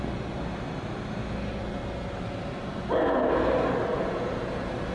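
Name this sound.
ice skate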